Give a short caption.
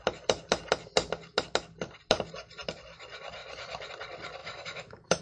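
A metal fork whisking thin tempura batter in a bowl.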